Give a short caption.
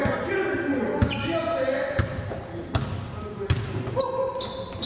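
Basketball bouncing in irregular thuds on a hardwood gym floor during a pickup game, with players' voices calling out over it in the large hall.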